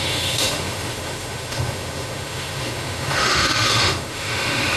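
Two sharp clicks about half a second apart, then near the end a loud breathy rush of noise lasting about a second, from a person coming right up to the microphone.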